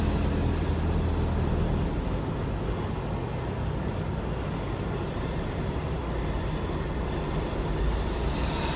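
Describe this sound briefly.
Mercedes-Benz Arocs heavy-haulage truck's diesel engine running close by, heard from inside a car's cabin.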